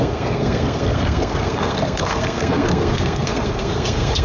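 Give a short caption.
Water trickling and splashing over a steady low rumble of wind and sea, with scattered small knocks and clicks.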